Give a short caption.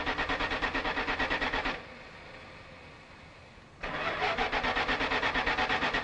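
A car's starter cranking the engine in three long tries with short pauses between them, a rapid even churning. The engine never catches: the car will not start.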